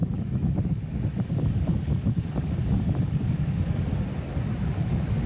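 Wind buffeting the microphone outdoors, a steady low rumble that flutters unevenly, over a fainter rush of wind.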